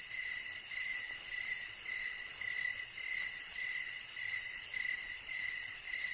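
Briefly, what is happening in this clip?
Crickets chirping in a steady night chorus: two high tones pulsing rapidly and evenly without a break.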